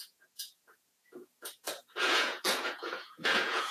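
A few faint clicks from working a laptop's mouse, then two louder breaths about two and three and a half seconds in.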